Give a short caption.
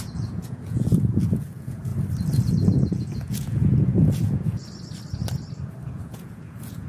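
A shovel digging weeds out of dry, root-matted ground.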